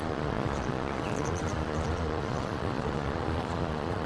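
Steady low outdoor rumble, with a few faint high chirps about one and a half seconds in.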